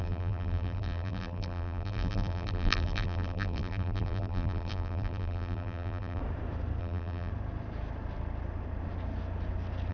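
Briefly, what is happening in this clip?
Honda scooter being ridden: a steady low rumble of engine and wind noise.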